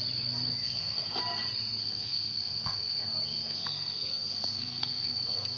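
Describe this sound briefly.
Steady high-pitched insect trill, with a low hum underneath that comes and goes.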